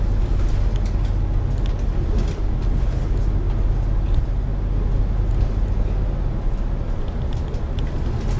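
Inside a Volvo B9TL double-decker bus on the move: a steady low engine drone mixed with road noise, with light rattles and ticks from the bodywork.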